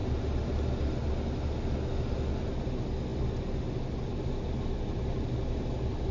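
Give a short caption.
Semi truck's diesel engine running at highway speed, heard from inside the cab as a steady low drone with road noise.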